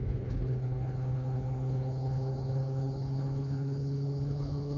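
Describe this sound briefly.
H2B-swapped Honda Civic's four-cylinder engine heard from inside the cabin while driving.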